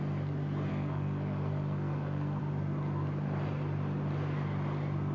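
Steady low hum from a running computer, its cooling fan and drives turning, with no drive seeks or clicks.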